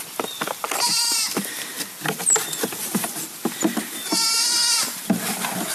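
Three-week-old miniature goat kids bleating twice, each a short high-pitched call, with scattered taps and knocks of small hooves as they jump about.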